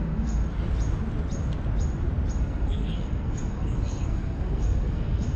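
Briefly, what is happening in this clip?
Outdoor park ambience: a steady low rumble.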